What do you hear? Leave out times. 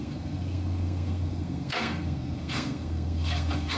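Quarter-inch mild steel plate clanking and scraping against the steel slats of a CNC plasma cutting table as it is slid and nudged into position.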